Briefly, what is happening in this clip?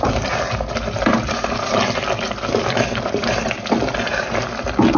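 Beef stew simmering in a pot, with faint scattered bubbling clicks.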